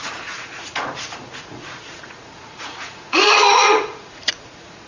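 A toddler's short, loud vocal sound, about half a second long, some three and a half seconds in, following soft scattered rustles and knocks; a sharp click comes about a second after it.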